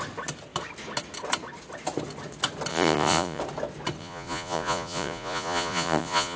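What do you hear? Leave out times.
Quail beaks pecking at black soldier fly larvae in a hard plastic feeder: an irregular, rapid patter of sharp taps and clicks.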